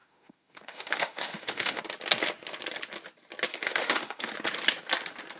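Metallised anti-static plastic bag around a motherboard crinkling as it is handled. It makes a dense run of crackles starting about half a second in.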